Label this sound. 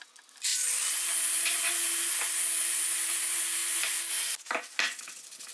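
orbital sander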